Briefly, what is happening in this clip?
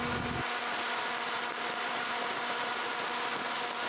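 Big-block V8 of a 1980 dually pickup idling steadily while it warms up after a cold start.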